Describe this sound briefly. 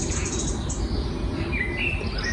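Small garden birds chirping and calling throughout, many short high notes in quick series.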